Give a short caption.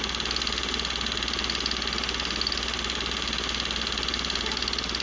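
Steady mechanical running noise with a low hum and hiss, typical of a film projector running while a silent home movie is transferred.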